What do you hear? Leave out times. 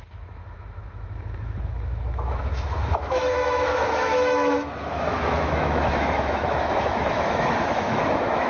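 EMD WDP-4 diesel locomotive passing at speed with its train.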